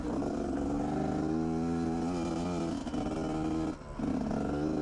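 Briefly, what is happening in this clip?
GPX Moto TSE250R's single-cylinder four-stroke engine running under load on a rocky climb, its exhaust fitted with a FISCH spark arrestor.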